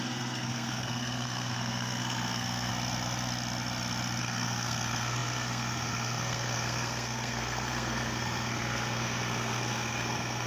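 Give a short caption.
Diesel tractor engine running at a steady speed, an even low drone that holds one pitch throughout, while the tractor hauls a sand-loaded trolley up a bank.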